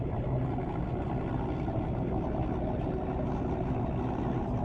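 Bass boat outboard motors idling and running slowly close by, a steady low engine drone.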